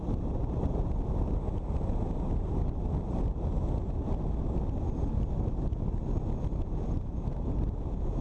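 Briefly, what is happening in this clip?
Motorcycle riding at steady speed, heard as a loud, steady rush of wind buffeting the microphone, with the bike's engine and road noise underneath.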